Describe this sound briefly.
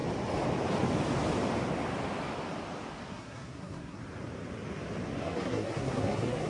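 Ocean surf, waves washing in and receding.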